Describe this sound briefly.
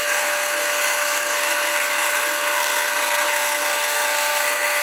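Bench band saw running and cutting a curve through a wooden board: a steady machine hum with a constant tone and the hiss of the blade in the wood. The sound jumps abruptly a few times.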